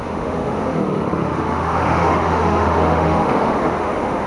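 A motor vehicle passes close by: its low engine hum and tyre noise swell over a couple of seconds and fade, with the engine tone dropping out about three and a half seconds in. Underneath is a steady rush of wind and road noise.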